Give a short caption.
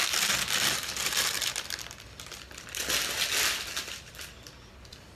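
Plastic packaging crinkling and rustling as a small jewelry package is handled and opened.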